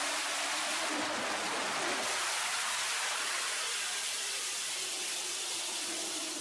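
Airflow rushing over the camera's microphone during wingsuit flight, a steady dense hiss that eases slightly near the end.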